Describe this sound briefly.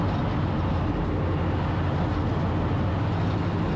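Continental W670-9A seven-cylinder radial engine of an M3A1 Stuart light tank running steadily under load as the tank drives, heard from the driver's seat.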